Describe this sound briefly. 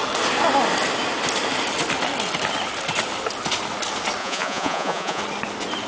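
A horse's hoofbeats on dry dirt as it lopes across the field, heard as scattered soft thuds and clicks over a steady outdoor hiss.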